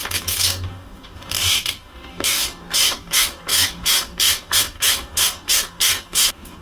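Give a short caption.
Ratchet spanner undoing a small 10 mm bolt on a motorcycle engine casing: a short rasp of pawl clicks on each back-swing.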